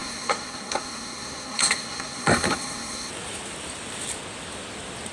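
A few sharp knocks and clicks, the loudest a heavier knock with a dull thud about two seconds in, over a faint hiss.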